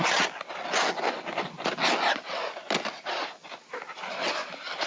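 Plastic lacing (gimp) strands being handled and pulled close to the microphone: uneven bursts of rustling and scraping, with two sharp clicks partway through.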